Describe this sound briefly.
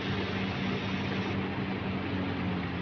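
XCMG XE215C crawler excavator's diesel engine running steadily with a constant low hum.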